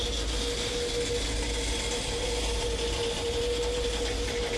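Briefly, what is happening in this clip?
Coal train wagons rolling past on the rails: a steady rumble of wheels on track with a continuous whine running over it.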